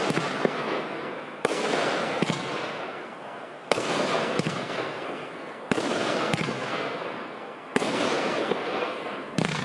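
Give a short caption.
A 29-shot, 500-gram consumer firework cake firing shot after shot.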